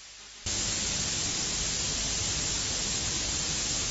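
Steady hiss of analogue tape noise, switching on abruptly just under a second in and holding at one level, with no other sound.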